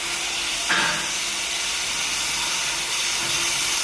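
Commercial 24-hole ice cream cone maker running, with a steady hiss of steam from its hot cone moulds and one sharp knock about a second in.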